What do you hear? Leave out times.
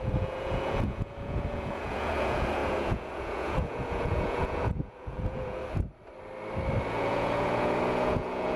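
Triumph Explorer XC's 1215cc three-cylinder engine running under way, its pitch climbing slowly in several long rises as the bike pulls along, with wind buffeting the microphone.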